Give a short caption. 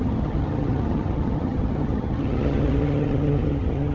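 Cotton stripper running steadily while harvesting, heard from inside the cab.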